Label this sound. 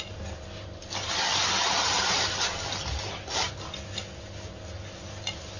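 plastic bag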